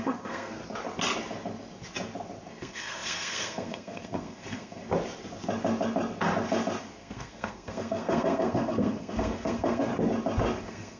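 Wooden rolling pin rolling out soft yeast dough on a wooden tabletop: faint, uneven rubbing and rumbling, broken by a few sharp knocks of wood on wood as the pin is put down and picked up.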